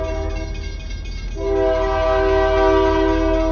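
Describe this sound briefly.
Diesel locomotive's multi-chime air horn sounding four long blasts for a grade crossing, its several notes held together as one chord. The last blast is the loudest as the locomotive reaches the crossing, with a low engine rumble underneath.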